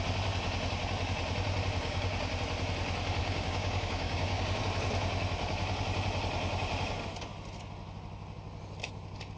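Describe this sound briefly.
Kawasaki Ninja parallel-twin motorcycle engine running while riding.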